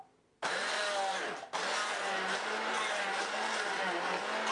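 Hand-held immersion blender switched on about half a second in, its blades chopping peeled tomato pieces in a plastic jug. It cuts out for an instant about a second later, then runs on steadily, puréeing the tomatoes.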